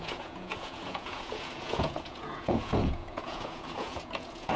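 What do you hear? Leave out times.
A cardboard tool box being opened and unpacked by hand: cardboard and plastic wrapping rustling and scraping, with scattered clicks and a few knocks of items set down on a wooden table.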